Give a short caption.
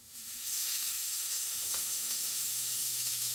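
Fish sizzling as it fries in hot oil.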